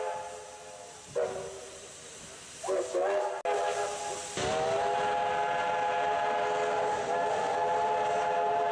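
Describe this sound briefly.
Steam locomotive whistles. First come short toots on a single-note whistle from a Puffing Billy locomotive.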